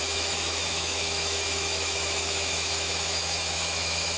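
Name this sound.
car polisher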